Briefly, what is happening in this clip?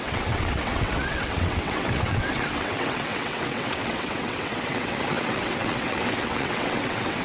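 Heavy rain falling steadily, a dense even hiss of drops hitting water and leaves.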